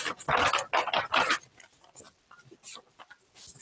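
A handful of short rustles from paper sheets being handled, in the first second and a half, followed by near silence.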